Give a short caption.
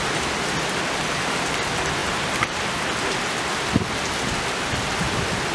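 Heavy thunderstorm rain pouring steadily.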